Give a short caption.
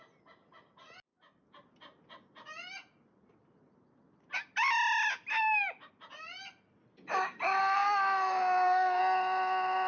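Japanese bantam (Chabo) roosters crowing.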